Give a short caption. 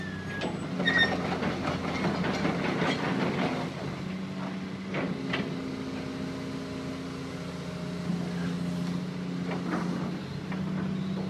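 Hitachi EX200-5 hydraulic excavator's Isuzu diesel engine running, its note swelling and easing as the boom, arm and bucket are worked, with occasional sharp knocks.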